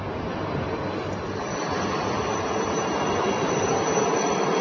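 HAL Dhruv military helicopters flying low overhead: dense rotor and turbine engine noise that grows louder as one passes close, with a high steady whine joining about a second in.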